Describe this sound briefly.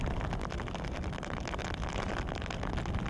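Heavy rain falling, a dense crackle of many small drop impacts over a steady hiss.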